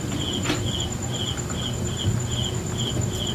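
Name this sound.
cricket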